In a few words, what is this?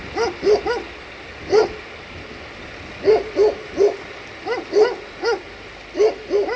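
dog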